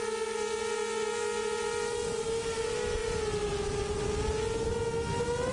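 Storm Racing Drone SRD250 V3 quadcopter's brushless motors and propellers whining in flight, heard from its onboard GoPro. The pitch holds steady, sags a little around the middle and climbs again near the end as the throttle changes, over a steady rush of air noise.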